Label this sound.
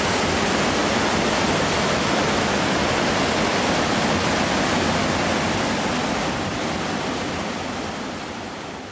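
waterfall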